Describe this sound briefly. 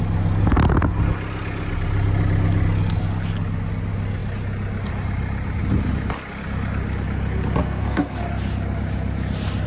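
A 1996 Toyota Carina's 2.0 L 2C-T four-cylinder turbo-diesel idles steadily. Over it come a few sharp knocks and clicks of the car's doors being handled.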